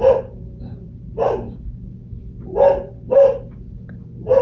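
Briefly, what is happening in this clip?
A dog barking over and over.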